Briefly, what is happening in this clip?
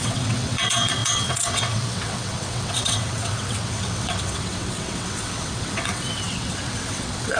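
Scattered metallic clicks and clinks of a hand tool on the fittings of a galvanized steel pipe handrail as the rail is adjusted and the fitting tightened.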